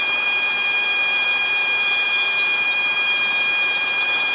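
Robinson R22's low rotor RPM warning horn sounding as a steady high-pitched tone over an even hiss of rotor and engine noise. It is sounding because the rotor RPM has been rolled down to about 90% with the governor off, below the horn's threshold.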